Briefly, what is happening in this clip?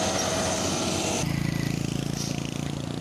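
Diesel truck engines running under load as trucks climb a steep hill.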